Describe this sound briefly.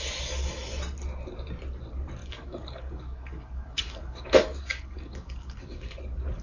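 Close-up wet eating sounds of rice and curry eaten by hand: fingers squishing and mixing rice with curry on the plate, and chewing.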